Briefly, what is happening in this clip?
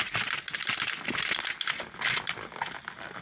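Plastic gears of a toy train engine clicking rapidly in several bursts, a ratcheting clatter, as the engine is moved along its track.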